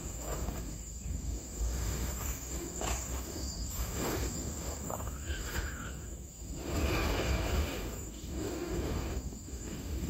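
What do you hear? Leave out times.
Steady high-pitched insect chorus, with scattered rustles and soft knocks throughout.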